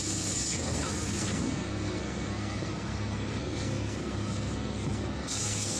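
A LiAZ-5292.67 city bus with a compressed-natural-gas engine, heard from inside the passenger cabin, its engine running steadily while the bus stands, then starting to move off. A hiss comes in near the end.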